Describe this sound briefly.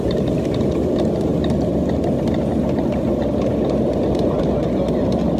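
Ride-on live-steam train rolling along the track: a steady rumble of wheels on rail with scattered clicks.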